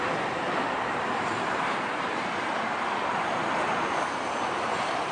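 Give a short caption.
Road traffic noise: cars and semi trucks passing on a busy highway, a steady rushing of tyres.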